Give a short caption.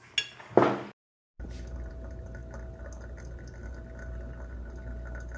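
Water heating toward the boil for coffee.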